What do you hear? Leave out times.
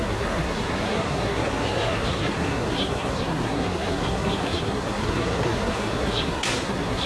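Outdoor ambience: a steady rushing noise like wind, with birds chirping in a quick run of short high notes.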